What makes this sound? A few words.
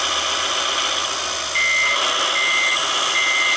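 RC truck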